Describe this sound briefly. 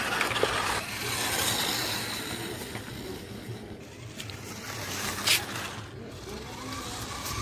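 Toy RC rock crawler driving, its small electric drive motors and gears whirring, with its tyres working over the rooftop concrete.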